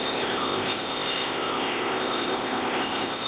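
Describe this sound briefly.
Jet turbofan engines of a Tupolev Tu-214ON running steadily.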